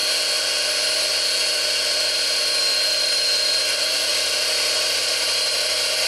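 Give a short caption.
A 3D-printed plastic gear train and its drive motor spinning at very high speed in lubricating fluid, the third gear estimated at 38,000 rpm. It makes a loud, steady, high-pitched whine like a dental drill, with the churning hiss of the fluid under it.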